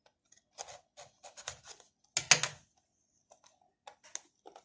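A knife blade cutting through the seal stickers on a cardboard smartphone box: a run of short scratchy clicks and scrapes, the loudest about two and a half seconds in.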